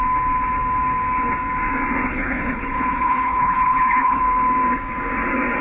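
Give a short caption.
Yaesu FTDX3000 HF transceiver receiving on 40-metre lower sideband: steady band-noise hiss through the speaker, cut off at the top by the narrow sideband filter.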